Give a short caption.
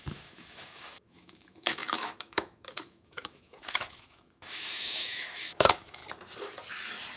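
Unboxing a projector: plastic wrap and protective film peeled and torn off the power adapter and the projector's top, crinkling and rubbing in separate bursts with short pauses between them.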